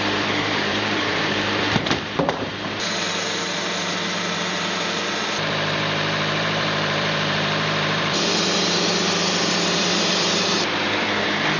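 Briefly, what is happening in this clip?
Wood-Mizer portable band sawmill running: a steady engine drone with the saw and hydraulics working. Its tone changes abruptly several times as the footage jumps between clips.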